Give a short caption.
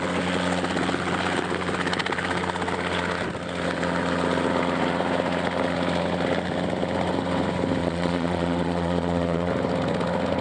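Safari 500 experimental helicopter hovering low: a steady hum of engine and main and tail rotors.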